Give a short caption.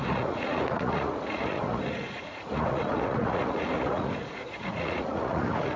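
Burning fire poi whooshing as they are swung in circles, a continuous rushing noise that swells and fades rapidly.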